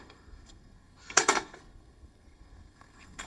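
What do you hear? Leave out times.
A few knocks and clunks of parts being handled and set in place.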